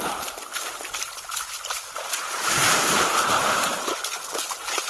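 Small sea waves washing onto a beach, one surging louder about two and a half seconds in, with scattered small ticks.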